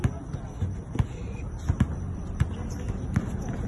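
Basketball being dribbled on an outdoor hard court: about five sharp bounces at uneven spacing, the loudest a little past three seconds in.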